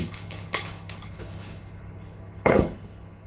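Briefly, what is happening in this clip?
Irregular knocks and taps as sheets of pastry dough and a wooden rolling pin are handled on a wooden worktop, over a steady low hum.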